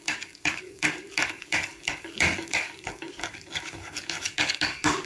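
A knife cutting through a baked lasagna, its blade scraping and tapping against the bottom of the baking dish in a run of short, sharp scrapes, about three a second.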